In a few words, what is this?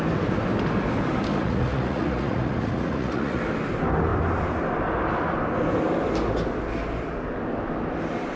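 room ambience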